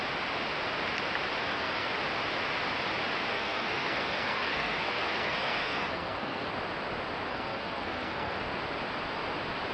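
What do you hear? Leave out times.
Steady hiss of outdoor ambience picked up by a trail camera's microphone.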